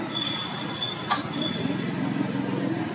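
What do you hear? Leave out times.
Outdoor background of a motor vehicle running.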